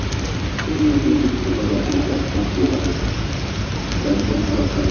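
Rain falling steadily on wet pavement, with scattered sharp ticks of drops landing close to the microphone. A low, wavering sound of unclear source runs underneath.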